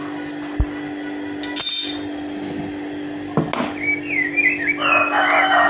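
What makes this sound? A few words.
rooster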